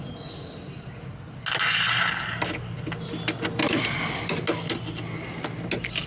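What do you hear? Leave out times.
Socket ratchet on an extension clicking in short runs as the bolt of a small power steering line holder is tightened.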